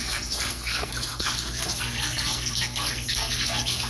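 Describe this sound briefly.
Indoor water-wall fountain: water running down a glass panel and trickling into its basin, a steady splashing with many small drips over a low steady hum.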